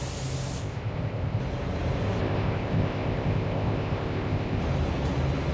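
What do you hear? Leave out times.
Compressed air hissing from a paint spray gun in long trigger pulls, stopping briefly a few times, over the steady drone of the paint booth's air-handling fans.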